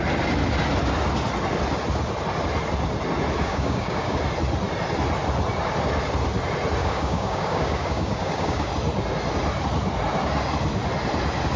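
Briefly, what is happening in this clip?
Indian Railways passenger trains passing close by at speed.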